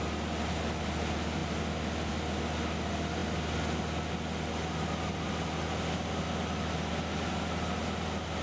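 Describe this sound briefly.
A Cessna 150H's four-cylinder Continental O-200 engine and propeller drone steadily from inside the cabin in flight, with a deep, unchanging hum.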